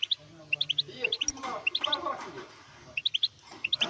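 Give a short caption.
Goldfinch mule (goldfinch × canary hybrid) chirping: short sharp high notes in quick clusters of three or four.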